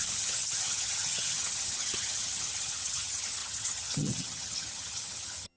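Chopped onions sizzling in hot oil in a kadhai, a steady hiss as they are sautéed towards soft and light brown. The sizzle cuts off abruptly for a moment near the end.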